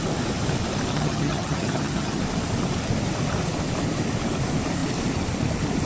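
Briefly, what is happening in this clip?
Monsoon-fed waterfall rushing steadily over a rock ledge, heard from right at its brink.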